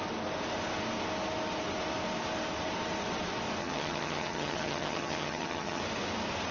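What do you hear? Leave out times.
Pilot-scale fourdrinier paper machine running: a steady, loud wash of machinery noise with a few steady hums held under it, unchanging throughout.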